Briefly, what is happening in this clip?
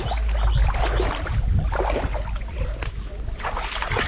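Wind buffeting the microphone at a river, with irregular splashing and sloshing of water.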